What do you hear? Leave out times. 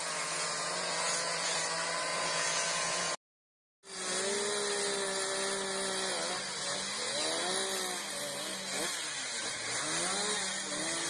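Several two-stroke chainsaws running at once, their engines revving up and down as they carve into wood.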